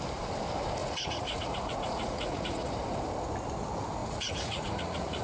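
A tree squirrel alarm-calling: runs of quick chucking notes, about six a second, twice broken by a louder, harsh call, the first about a second in and the second about four seconds in.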